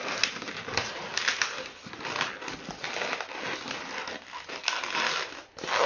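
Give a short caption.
Inflated green latex modelling balloon being twisted and folded by hand into an ear twist: irregular short rubbing and creaking of stretched latex under the fingers.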